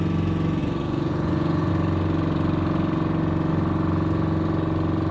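Engine of a motorized outrigger fishing boat running at a steady pitch while under way, a constant even drone.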